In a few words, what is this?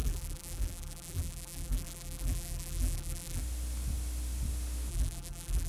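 electrical hum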